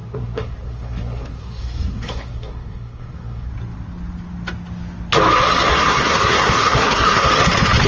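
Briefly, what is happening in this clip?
A Kohler lawn tractor engine with a newly replaced carburetor starts on choke.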